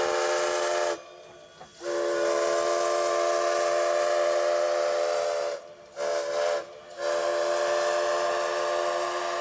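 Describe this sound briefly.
Steam locomotive McCloud River Railroad No. 25 pulling out.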